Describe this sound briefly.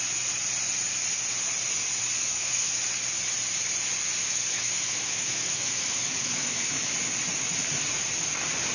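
Car wash tunnel machinery running with a steady low hum and a few knocks.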